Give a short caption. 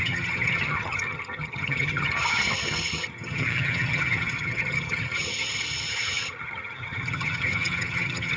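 Scuba diver's regulator breathing underwater: a hiss with each inhalation.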